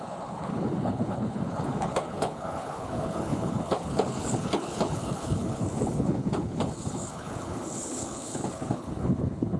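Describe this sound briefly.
Yokohama Minatomirai Railway Y000-series electric train running by, first a steady hum.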